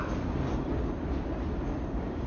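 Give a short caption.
R32 subway train's stainless-steel cars running along the platform: a steady loud rumble with occasional clacks from the wheels.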